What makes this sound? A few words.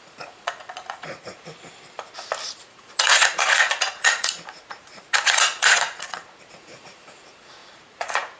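dog puzzle toy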